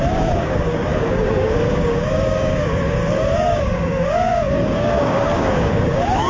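FPV quadcopter's motors and propellers whining, the pitch wavering up and down with the throttle, then rising sharply near the end as it punches up. Heard with a rush of wind noise.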